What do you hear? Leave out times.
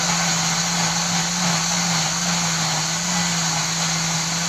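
Electric countertop blender running steadily, grinding a spice paste of garlic, shallots, lemongrass and chilli; the motor holds one even pitch.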